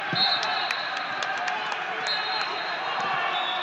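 Large echoing sports hall with people talking across the room. A scatter of sharp knocks and thuds falls mostly in the first half, and a faint high whine comes and goes.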